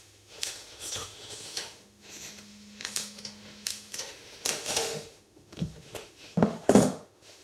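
A metal wire basket being unwrapped from bubble wrap and a plastic bag: irregular crinkling and rustling of the packaging mixed with light metallic clinks and rattles of the wire. The handling gets louder about four and a half seconds in and again about six and a half seconds in.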